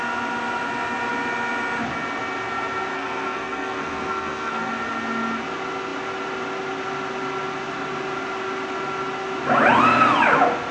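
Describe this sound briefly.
Multicam CNC router running.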